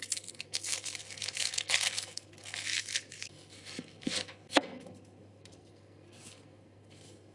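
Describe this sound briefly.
A chef's knife cutting through a yellow onion on a plastic cutting board, with several sharp knocks as the blade meets the board. The dry, papery onion skin is peeled off by hand between the cuts.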